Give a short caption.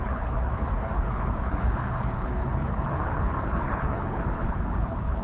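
Car engine idling: a steady low rumble with a constant thin hum over it.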